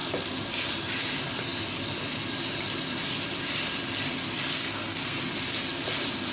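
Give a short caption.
Minced meat sizzling as it fries in a nonstick pan, stirred and pushed around with a wooden spatula.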